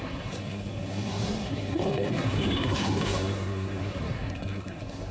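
Chairlift haul rope and chair grip running through a lift tower's sheave wheels: a steady low hum, then, about one and a half seconds in, a louder mechanical rumble and clatter with a thin squeal that lasts about a second and a half.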